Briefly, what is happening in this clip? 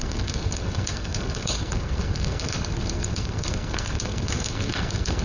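Wood fire crackling: irregular pops and snaps of burning firewood over a steady low rumble of the flames.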